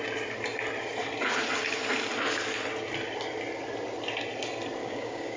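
Pot of chicken kaldereta simmering, a steady bubbling hiss, with a few short knocks over it.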